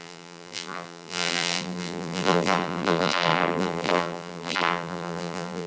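Wooden bifold patio door being folded open: a rolling rumble along its track starts about one and a half seconds in, then five clacks and knocks as the panels fold together, the loudest in the middle.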